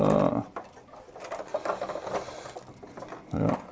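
Plastic building bricks clicking and clattering as the ship model's loose hull sections are handled and pressed back on, with a louder clatter at the start and another short burst near the end.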